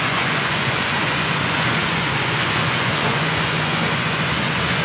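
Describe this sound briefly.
A 200 TPH stone crushing plant running steadily, its jaw and secondary crushers and belt conveyors dropping crushed stone onto stockpiles.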